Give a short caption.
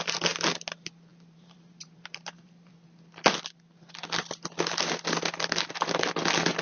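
Plastic yarn packaging crinkling and rustling as it is handled and unwrapped, in long stretches.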